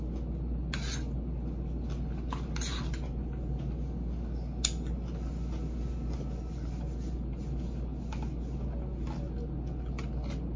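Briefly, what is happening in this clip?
Close-up eating sounds of a spinach salad.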